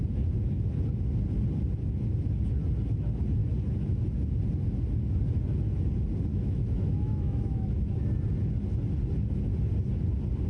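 Airliner cabin noise from a window seat near a turbofan engine during a low approach: a steady, loud, low rumble of engine and rushing air.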